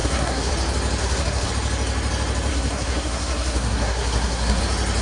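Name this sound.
mower engine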